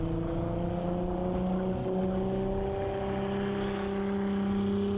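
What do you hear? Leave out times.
A VW 2.8-litre VR6 engine powering a small runabout boat, running hard at speed with its pitch climbing slowly and steadily.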